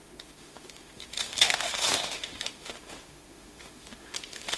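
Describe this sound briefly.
Foil trading-card pack wrappers being torn open and crinkled by hand.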